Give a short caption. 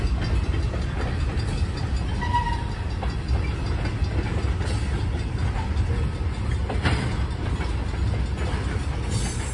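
Great Lakes Central Railroad freight train rolling past: covered hopper and tank cars rumbling steadily over the rails, with a few sharp wheel clicks and clanks.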